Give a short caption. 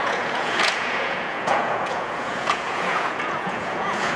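Ice hockey rink during play: a steady crowd murmur with several sharp knocks of sticks and puck against the boards and ice, scattered through.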